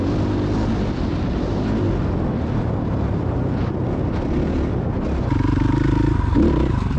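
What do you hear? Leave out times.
Dirt bike engine running under way as the bike is ridden along a sandy desert trail, its note rising and easing with the throttle.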